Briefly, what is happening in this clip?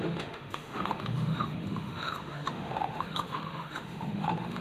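Close-up chewing of crunchy baked clay ('clay chips'): irregular sharp crunches and cracks as the pieces break between the teeth, with wet mouth sounds in between.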